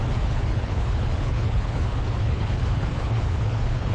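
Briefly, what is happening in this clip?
Steady wind noise buffeting the microphone of an Alfa Romeo Spider on the move, over the low, even drone of the car's engine and tyres.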